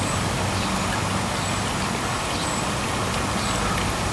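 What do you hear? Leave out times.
Garden fountain bubbling and splashing steadily over a rock.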